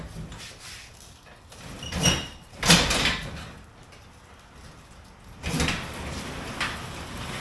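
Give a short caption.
Sectional garage door being pushed up by hand, its panels and rollers rumbling and clattering along the steel tracks in about six separate bursts with pauses between as the door stops and catches. The owner puts the sticking down to the lift cable getting caught at the new high-lift pulley.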